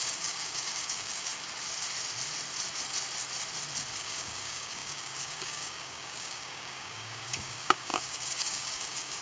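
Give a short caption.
Gloved hands rubbing and squeezing hair dye through wet hair: a steady crackling, rustling hiss, with a few sharp clicks.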